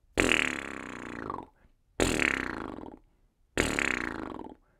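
Lips buzzing on their own, without a didgeridoo, three times. Each buzz starts sharply on a "P" and the mouth shapes an "ee-you" vowel, so a bright overtone sweeps down in pitch before the buzz stops. This is the practice for starting a didgeridoo drone with a P attack and the basic overtone sound.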